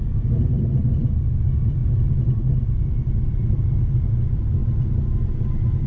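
Cockpit noise of a Cessna Citation XLS business jet: a steady low rumble with a faint high whine.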